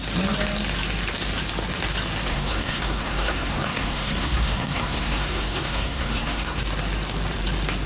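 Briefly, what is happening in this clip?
Chopped red onions frying in hot vegetable and coconut oil: a steady sizzle that starts suddenly as they go into the oil.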